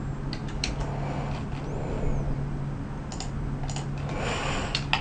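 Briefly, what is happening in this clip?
Computer keyboard keys and mouse buttons clicking, a scattered handful of sharp clicks, over a steady low hum.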